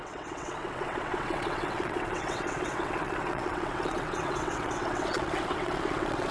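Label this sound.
diesel locomotive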